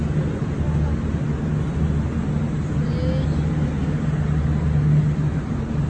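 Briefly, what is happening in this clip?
Steady low hum of a large warehouse store's background machinery and crowd, unchanging throughout, with faint voices now and then.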